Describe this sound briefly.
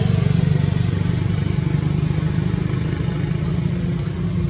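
Motor traffic passing on a road.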